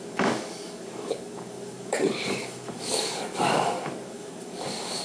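A man making wordless mouth and breath sounds: a sharp pop about half a second in and another just after two seconds, then a few short breathy noises.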